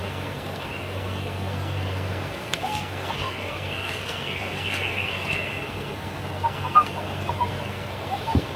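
Birds singing and twittering, with a few short, clear chirps near the end, over a steady low hum.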